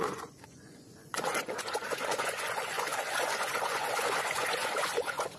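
Muddy water splashing and sloshing as a plastic toy truck is scrubbed and swished by hand in a basin, starting about a second in, with small clicks of plastic against plastic.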